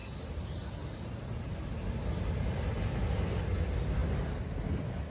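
Loaded autorack freight cars rolling past on the rails: steady wheel-on-rail noise that grows louder after about two seconds.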